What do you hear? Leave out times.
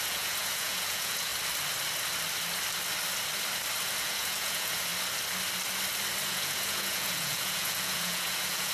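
Heavy rain falling steadily on hard surfaces, a dense even hiss.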